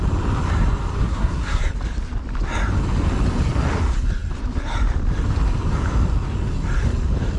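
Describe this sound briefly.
Mountain bike descending a rough enduro stage, heard from an onboard camera: a steady rumble of wind and tyres on the microphone, with the rattle and knocks of the bike over roots and rocks.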